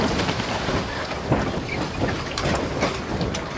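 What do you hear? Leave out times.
Wind buffeting the microphone over open sea, with water splashing and many small crackles.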